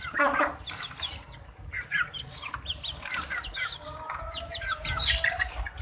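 Hens clucking and chirping in many short, quick calls as they crowd around to drink, with one louder burst about half a second in. The sound cuts off suddenly near the end.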